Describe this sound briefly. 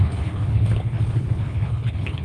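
Several cats and kittens eating wet cat food.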